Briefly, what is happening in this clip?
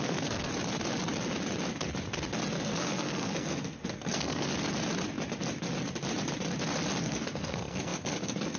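Fireworks display.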